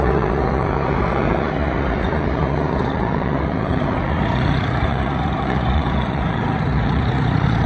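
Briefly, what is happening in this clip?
Diesel engines of a JCB 3DX backhoe loader and a John Deere tractor running steadily together.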